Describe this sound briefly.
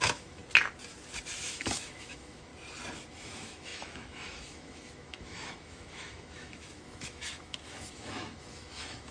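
The tip of a liquid glue bottle scratching and rubbing along cardstock as lines of glue are drawn, with light paper handling and small clicks.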